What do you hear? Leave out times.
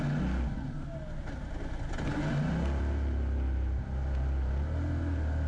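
Side-by-side UTV engine running and revving under load on a rough trail, its pitch rising and falling with the throttle and dipping briefly a few times.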